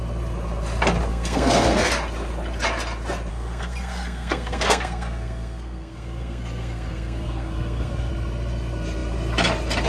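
JCB 3DX backhoe loader's diesel engine running steadily while working the hydraulic arm. Short rushing bursts of mud and clods pour from the bucket onto a tractor trolley several times, the loudest about one and a half seconds in.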